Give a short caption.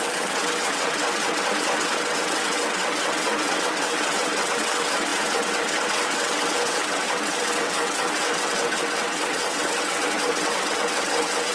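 1K62 screw-cutting lathe running steadily. It gives a constant hum of a few steady tones over an even hiss, unchanged throughout.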